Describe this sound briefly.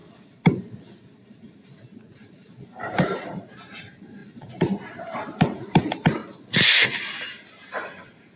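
Handling noise from a laptop being moved and a stylus drawing on it, picked up by the laptop's own microphone: scattered sharp knocks and taps.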